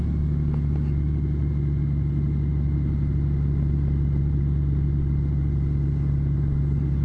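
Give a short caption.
Large motorcycle's engine running at a steady speed while riding.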